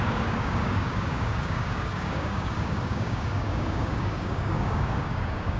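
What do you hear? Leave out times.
Steady outdoor background rush with no distinct events.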